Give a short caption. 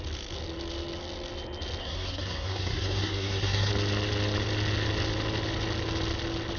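A 1967 Camaro's engine pulling hard under acceleration, heard from inside the cabin.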